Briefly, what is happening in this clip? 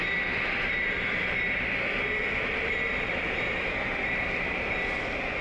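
Lionel O-gauge model train with four ES44AC diesel locomotives and an Evolution hybrid running past at close range on three-rail track, making a steady running and rolling noise.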